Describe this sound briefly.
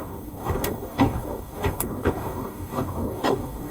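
Hoover Axi front-loading washing machine's drum turning slowly through its load-sensing phase.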